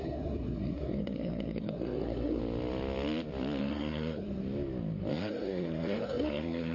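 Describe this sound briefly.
Motocross bike's engine heard from an onboard camera at racing pace, its pitch sweeping up and dropping back again and again as the rider works the throttle and gears around the dirt track.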